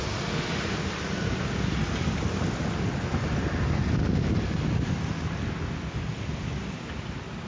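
Wind buffeting a phone's microphone: a loud, uneven low rumble that swells about three and a half seconds in.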